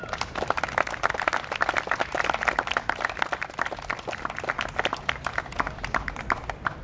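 Audience applauding at the end of a concert band piece, with many separate hand claps heard; the clapping thins out near the end.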